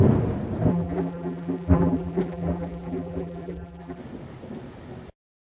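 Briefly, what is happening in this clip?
Thunderstorm.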